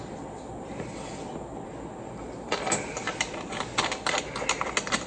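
Small irregular clicks and taps of a Glock pistol slide being handled and seated in a VISM rear-sight pusher tool. They start about halfway through, after quieter handling.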